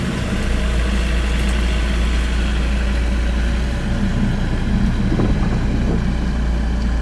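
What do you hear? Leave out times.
Vehicle engine running at low revs, heard from inside the cab as the vehicle reverses slowly. A steady low drone deepens and eases in a few long stretches.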